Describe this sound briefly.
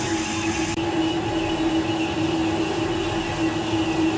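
Metal lathe running steadily while boring out the inside of a thick steel cylinder sleeve, a constant machine hum under the noise of the cut.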